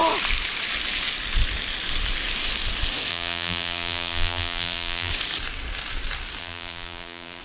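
Thick steak sizzling in a wrought-iron frying pan over a charcoal fire: a steady hiss that fades away about five and a half seconds in, with a few low thumps.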